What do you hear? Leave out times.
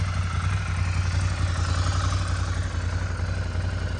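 2022 Ducati Scrambler 800 Urban Motard's air-cooled L-twin engine idling steadily.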